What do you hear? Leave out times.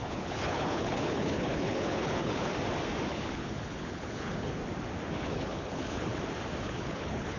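Ocean surf washing onto a sandy beach, swelling and falling as each wave comes in, with wind buffeting the microphone.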